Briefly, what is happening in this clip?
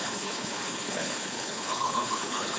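A 16mm film projector running: a steady mechanical clatter with hiss and hum from the film's optical soundtrack.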